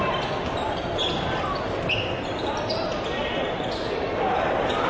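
Basketball arena crowd noise with a basketball being dribbled on the hardwood court and short high sneaker squeaks, the crowd growing a little louder near the end.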